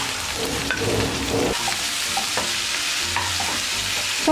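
Chicken and garlic scapes frying in oil in a pan, a steady sizzle, while a spatula stirs them with light scraping against the pan.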